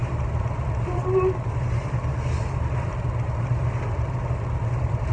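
Steady low background hum with even room noise and no distinct events.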